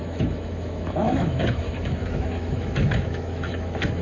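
Hard plastic kiddie pool knocking and scraping as a German Shepherd bites its rim and drags it over the ground: several sharp knocks, the loudest about three seconds in.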